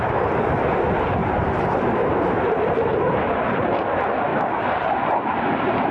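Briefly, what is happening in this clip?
Eurofighter Typhoon's twin Eurojet EJ200 turbofans running in afterburner during a display turn, a loud, steady jet noise.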